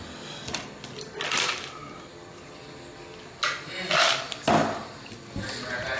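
Eating-table handling sounds: a plastic tumbler lifted, drunk from and set down with a sharp knock about four and a half seconds in, among scattered clicks and rustles.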